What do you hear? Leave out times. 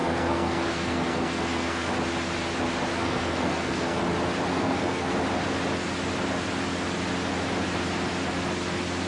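Quicksilver ultralight's engine and propeller droning steadily in flight, with wind rushing past the open seat.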